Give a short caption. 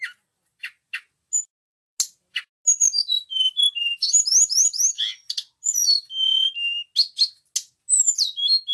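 Male hill blue flycatcher (tledekan gunung / sulingan) singing: loud, high, clear whistled phrases of quick sliding notes, given in bursts with short pauses, with sharp clicks between some phrases.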